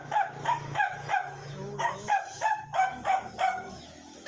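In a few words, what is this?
dog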